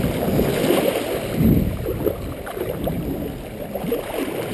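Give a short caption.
Wind on the microphone and small waves washing over the wet sand at the water's edge.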